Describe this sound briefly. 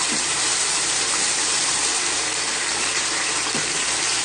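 Sliced onions sizzling in hot oil in a stainless steel frying pan, with the clicks and scrapes of a wooden spoon stirring them.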